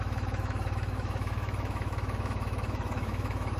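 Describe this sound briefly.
Steady engine drone like an idling tractor, with a strong deep hum and many steady tones above it, holding the same level throughout.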